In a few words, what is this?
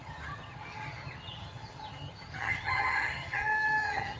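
rooster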